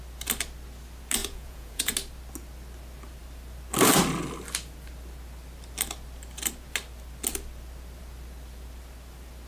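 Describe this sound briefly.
Friden STW-10 electromechanical calculator.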